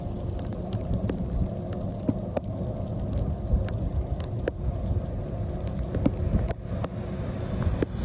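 Bicycle rolling along wet pavement in steady rain: a steady low rumble of tyres and wind on the microphone, dotted with frequent sharp ticks and clicks. Near the end the hiss of an oncoming semi truck's tyres on the wet road rises.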